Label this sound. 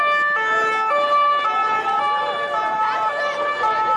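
siren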